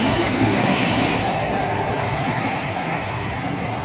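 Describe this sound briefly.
City street traffic: cars passing on a wet road, with tyre hiss and engine noise.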